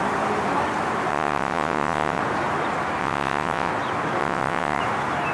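Steady outdoor background noise, an even hum with no single source standing out, with a few faint bird chirps over it.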